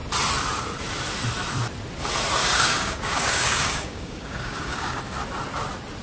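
Fineliner pen scratching faintly across paper as lines are drawn along a ruler, in several strokes each a second or two long with short pauses between.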